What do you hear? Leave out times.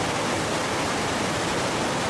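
Whitewater river rapids tumbling over rocks: a loud, steady rush of water.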